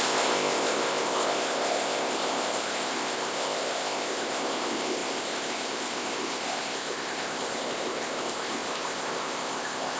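Very heavy rain pouring onto a wet street, a loud, steady, dense hiss with no let-up.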